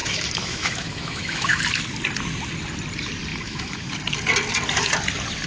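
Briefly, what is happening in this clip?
Water trickling and dripping, with small splashes and knocks, as fish are shaken out of a bamboo fish trap into a metal bucket.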